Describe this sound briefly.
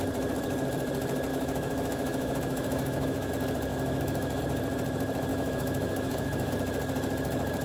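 Domestic sewing machine running at a steady speed without stopping, stitching through water-soluble film layered over fabric offcuts, with a steady motor whine over the rapid needle action.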